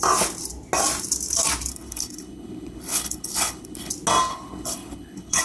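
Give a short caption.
Metal spoon stirring crispy fried rice and minced chicken in a stainless steel bowl: irregular clinks and scrapes of spoon on bowl, with a few sharper knocks.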